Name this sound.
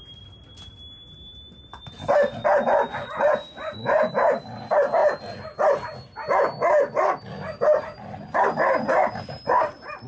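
dog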